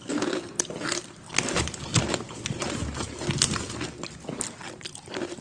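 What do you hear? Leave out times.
Close-up crunching and chewing of a crunchy orange corn snack stick.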